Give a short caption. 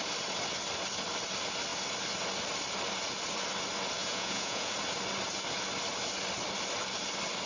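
Twin-turbine helicopter running on the ground with its rotors turning: a steady turbine whine with a constant high-pitched whistle over a rushing rotor noise, unchanging throughout.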